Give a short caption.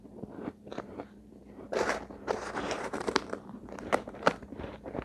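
Refrozen shave ice being bitten and chewed: a dense, irregular run of crisp crunches.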